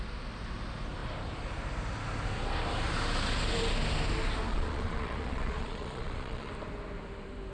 refrath, vürfelser kaule, bahnschranke - refrath, vürfelser kaule, bahnschranke, bahn 02
strassenverkehr mittags, schliessen der bahnschranken, abfahrt der bahn, öfnnen der bahnschranken, verkehr
soundmap nrw - social ambiences - sound in public spaces - in & outdoor nearfield recordings